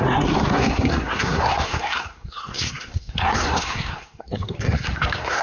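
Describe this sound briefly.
Water lapping and trickling around a kayak's hull, uneven.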